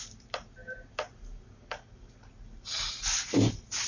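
A few light taps and clicks, then, from about three seconds in, bursts of rubbing and rustling with dull thumps: the recording device being handled and swept over a wooden table.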